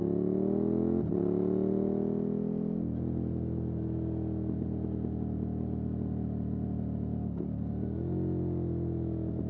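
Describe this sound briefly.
KTM 1290 Super Adventure S's V-twin engine through a Wings aftermarket exhaust, pulling hard with rising pitch and upshifting through the gears.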